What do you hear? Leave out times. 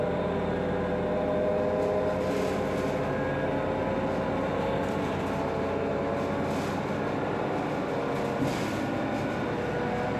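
Mercedes-Benz Citaro C2 city bus idling while stationary: a steady engine hum with several whining tones over it that drift slightly in pitch, and a few short bursts of hiss.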